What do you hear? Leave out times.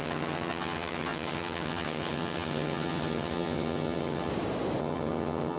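Pacific Ocean surf breaking and washing up the beach, a continuous rush that swells and eases several times, with wind buffeting the microphone.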